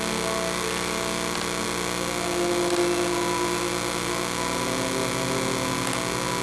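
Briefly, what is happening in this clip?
A steady electrical hum with faint held tones swelling and fading, and a few faint taps.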